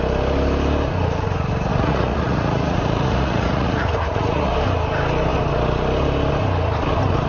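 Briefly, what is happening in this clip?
Motorcycle engine running at low revs while riding a rough dirt track, its pitch shifting up and down, over a steady haze of riding noise.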